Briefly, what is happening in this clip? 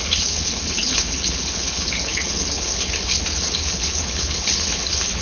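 A porgy fillet coated in flour and cornmeal frying in hot oil in a skillet: a steady sizzle with many small scattered pops and crackles.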